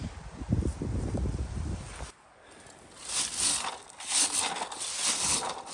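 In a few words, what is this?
berry picker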